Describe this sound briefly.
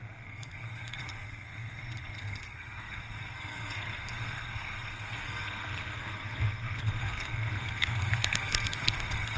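Wind rushing over a helmet-mounted camera's microphone as a mountain bike descends a loose volcanic gravel track at speed, with scattered clicks and rattles from the bike over the rough surface.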